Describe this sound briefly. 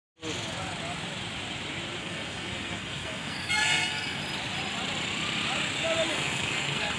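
Street traffic and a car engine, with a vehicle horn tooting.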